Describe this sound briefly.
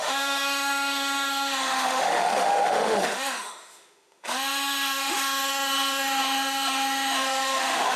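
Hand-held immersion blender puréeing mint leaves in sugar water, a steady motor whir.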